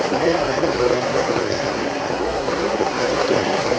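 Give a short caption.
Locomotives moving slowly in a shunting move, with steam locomotive 142.044 close by: a steady running noise with a constant hum.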